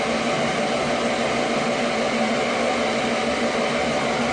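Swimming pool circulation pump running with a steady, even hum.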